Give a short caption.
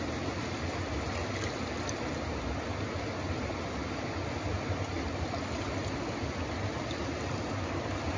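Steady rushing of a flowing stream, even throughout with no distinct splashes standing out.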